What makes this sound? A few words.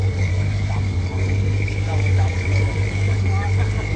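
car engine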